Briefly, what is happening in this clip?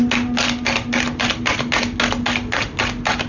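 A tarot deck being shuffled overhand.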